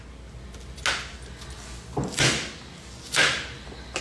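Kitchen knife chopping through an onion onto a cutting board: four sharp knocks about a second apart.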